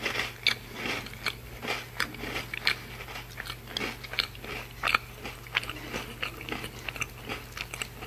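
Crunchy chewing of a Nutella Biscuits biscuit, a shortbread biscuit filled with Nutella: many short, irregular crunches, faint throughout.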